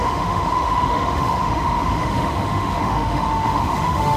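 Interior noise of a C151B MRT train running between stations: a steady low rumble with a constant high-pitched whine over it.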